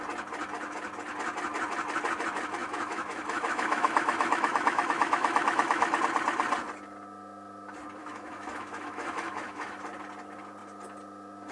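Sewing machine stitching leather, running in a fast, even rhythm that grows louder and quicker until it stops abruptly about six and a half seconds in. Quieter, uneven stretches of running follow over a steady motor hum.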